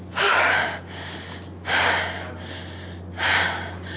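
A woman breathing hard after a set of burpees: three heavy, gasping breaths about a second and a half apart as she catches her breath.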